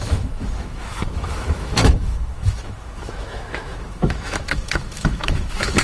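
Second-row seat of a 2005 Toyota Highlander being folded forward: a series of clicks, knocks and clunks from the seat latches and seatback, with the loudest thump about one and a half seconds in, over rustling handling noise.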